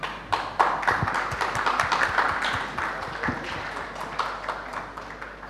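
Audience applauding, starting just after the beginning, loudest in the first couple of seconds and thinning out toward the end.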